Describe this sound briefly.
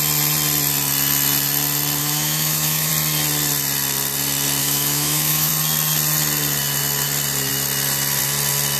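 Two-stroke chainsaw running flat out in a chainsaw mill, ripping lengthwise through a large log; the engine note sags slightly under the load of the cut and recovers, several times over.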